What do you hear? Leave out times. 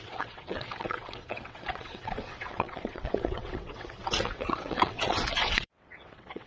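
A litter of Central Asian Shepherd puppies crunching and chomping dry kibble together from a shared tray: a dense, irregular run of crunches and clicks.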